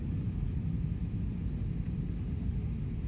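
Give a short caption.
Steady low rumble of engine and airflow noise inside the cabin of an Airbus A320 descending on approach to land.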